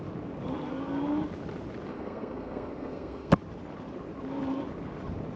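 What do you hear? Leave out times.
Riding noise from an e-bike on a trail: wind buffeting the microphone over tyre rumble.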